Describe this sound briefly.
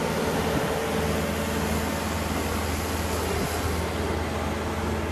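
Bobcat skid-steer loader's diesel engine running steadily as the machine is driven and tipped up onto two wheels.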